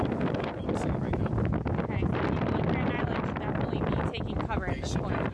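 A man talking, his words indistinct, over a steady rushing noise inside a car.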